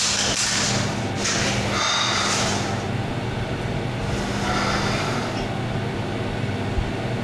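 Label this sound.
breathing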